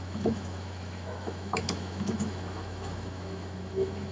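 A few faint, scattered clicks of a computer keyboard and mouse over a low steady hum.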